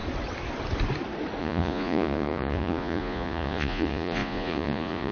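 Fast, shallow river water rushing and splashing around a stand-up paddleboard as it runs over a stony riffle, a steady rush, with two sharp ticks about half a second apart in the second half.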